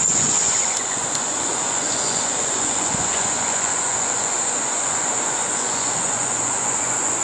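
A steady, high-pitched chorus of trilling insects, holding one pitch without a break.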